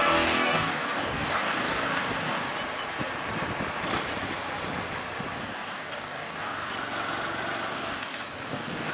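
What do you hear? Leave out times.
Auto-rickshaw ride, heard from inside the three-wheeler.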